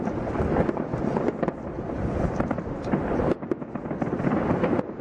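Dense fireworks barrage: a steady din of overlapping booms and crackles from bursting shells, dipping briefly about two-thirds of the way through.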